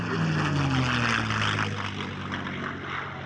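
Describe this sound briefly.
P-51 Mustang's liquid-cooled V-12 engine and propeller in a low, fast flyby.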